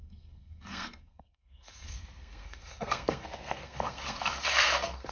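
Rustling and scraping of plastic wrapping and cardboard packaging being handled, growing louder toward the end. The sound cuts out for a moment about one and a half seconds in.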